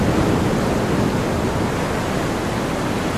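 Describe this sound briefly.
A steady rushing noise with no tune or beat, like static or surf. It swells slightly.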